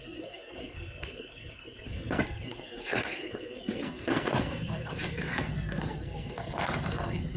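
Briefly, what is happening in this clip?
Handling noise of goods and fittings being touched and moved about on wooden shelves and a glass display case: irregular knocks, clicks and taps.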